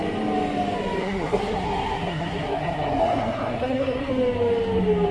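Seibu 6000 series train's Hitachi GTO-VVVF inverter and traction motors whining in several tones that fall steadily in pitch, over the rumble of the running gear. The falling whine is the sign of the train slowing under braking as it comes into a station.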